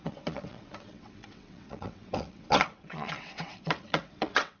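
Knife and hands working a raw stingray on a cutting board while it is being gutted: a string of sharp knocks and cuts, the loudest about two and three-quarter seconds in.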